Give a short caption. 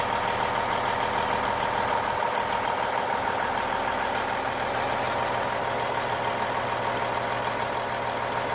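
Cummins N14 inline-six diesel of a 2000 Peterbilt 379 idling steadily, heard up close at the open engine bay.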